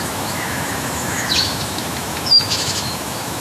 Rixensart, Belgique - Winter into the forest
During the winter, there's very few sounds in the Belgian forest. Birds are dumb. Here, we can hear a brave Great tit, a courageous Common chaffinch and some distant clay pigeon shooting. Nothing else, it's noiseless, but spring is coming up.